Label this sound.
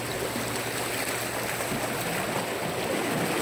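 sea waves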